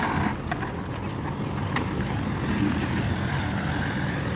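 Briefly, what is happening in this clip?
Diesel engine of a hydra pick-and-carry crane running under load, with rattles and knocks from the moving machine.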